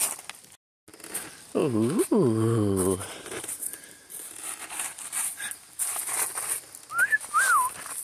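A man's voice making a long wordless "ooh" that swoops down low and rises again, then two short high whistled chirps near the end.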